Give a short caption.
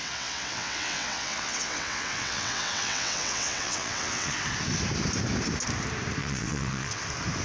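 Steady street traffic hiss.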